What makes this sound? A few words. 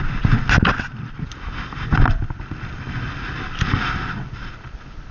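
boat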